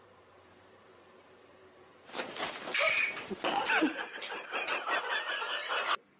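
A pet animal's loud, noisy outburst of cries, starting about two seconds in, lasting about four seconds and cutting off suddenly.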